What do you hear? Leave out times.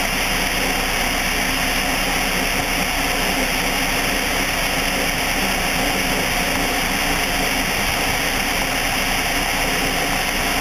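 Light aircraft's engine and propeller running steadily in flight on final approach.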